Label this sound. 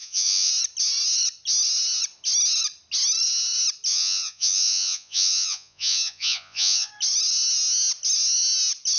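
long-tailed shrike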